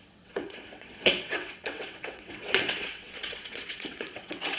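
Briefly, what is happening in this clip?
Parcel wrapping being torn open and pulled off by hand: continuous irregular crinkling and crackling of taped paper and plastic packaging.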